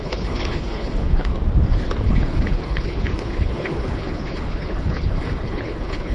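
Wind buffeting the microphone with a low, uneven rumble, over the wash of the sea below the cliff. A few faint ticks come through now and then.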